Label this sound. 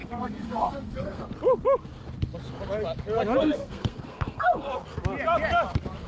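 microphone rumble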